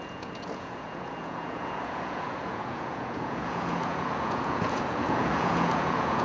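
Street traffic: a car passing, its noise growing louder through the second half.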